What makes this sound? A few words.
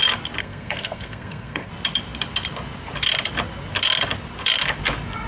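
ratchet wrench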